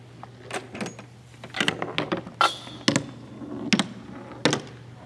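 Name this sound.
chain-reaction machine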